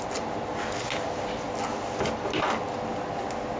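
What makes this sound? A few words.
paper handling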